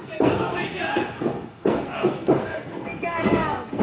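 Two heavy thuds about a second and a half apart as wrestlers' bodies hit the ring mat, with shouting voices around them.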